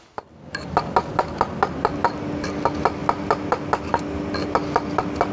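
A steel stone-carving chisel is struck with a round-headed mallet, cutting into stone. It makes a quick, even run of sharp taps, about five a second, starting about half a second in.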